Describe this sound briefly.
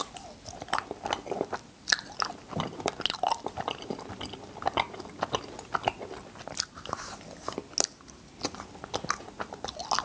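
Close-miked eating of cotton candy: a person's mouth chewing and biting, a dense run of short mouth clicks and smacks.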